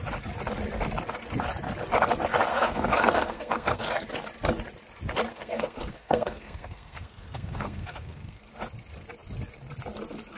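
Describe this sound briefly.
Mountain bike rolling fast down a dirt singletrack: tyres running over the rough trail with many knocks and rattles from bumps.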